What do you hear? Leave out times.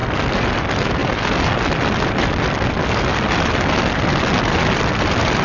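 Steady wind rushing over the microphone of a motorcycle at road speed. Beneath it the 1992 Kawasaki Zephyr 550's air-cooled inline-four engine and tyre noise run evenly, with no gear changes or revving.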